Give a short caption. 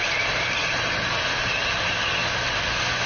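X-Tronic 5000 series hot-air heat gun blowing steadily onto a phone circuit board, heating the charging port's solder to melt it for desoldering.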